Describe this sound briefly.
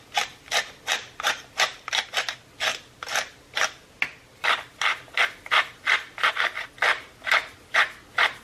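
Hand pepper mill grinding black pepper over a bowl.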